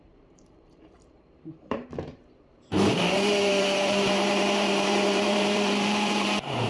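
Electric kitchen mixer grinder switched on about two and a half seconds in, running at a steady speed for about four seconds, then switched off and winding down. It is churning chilled milk cream with water so the butter separates out for making ghee.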